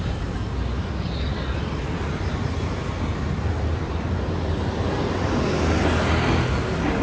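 Street traffic: a steady low rumble of motor vehicles, growing louder about five seconds in as a vehicle passes close.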